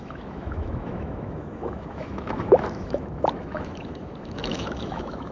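Underwater ambience: a steady low rumble of moving water, with a few short bubbling blips near the middle.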